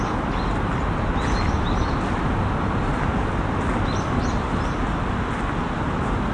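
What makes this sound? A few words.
birds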